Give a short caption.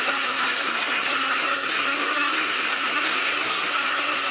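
Motorcycle at highway speed, about 130 to 145 km/h: heavy, steady wind rush on the microphone over the engine's drone, its pitch drifting slowly up and down.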